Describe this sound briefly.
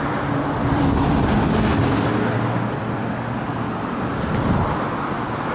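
Street traffic: cars driving by, their engine hum swelling and fading as they pass.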